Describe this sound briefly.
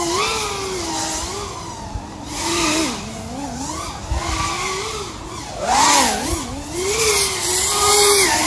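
FPV racing drone's brushless motors whining through a flight, the pitch swooping up and down constantly with throttle.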